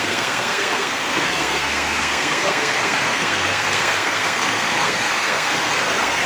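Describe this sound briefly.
Heavy rain pouring down steadily, running off tarpaulin canopies and splashing onto flooded ground.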